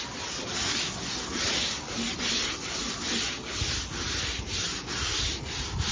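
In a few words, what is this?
scrub brush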